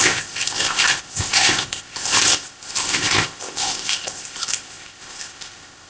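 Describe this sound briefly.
Hands squishing, stretching and folding black slime made with glue and shaving foam, giving wet crackling and popping clicks.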